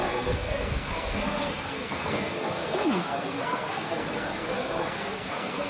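Steady hissing room noise with faint, indistinct voices in the background.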